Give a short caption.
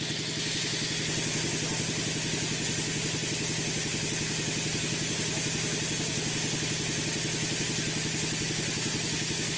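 Band sawmill running steadily as its blade cuts lengthwise through a teak log: a constant machine drone with a fast, even pulse from the mill's drive.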